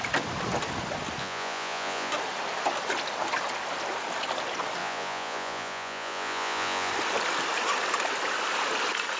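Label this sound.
river water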